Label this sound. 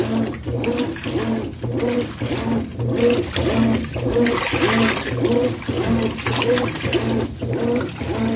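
washing machine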